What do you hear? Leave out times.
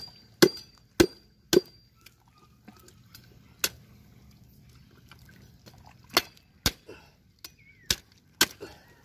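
About a dozen sharp, irregular knocks of a blade chopping into a sailfish on a wooden cutting board.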